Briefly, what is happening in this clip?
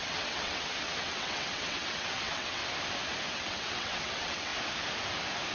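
Toccoa Falls, a tall waterfall, pouring steadily down a rock face into its pool.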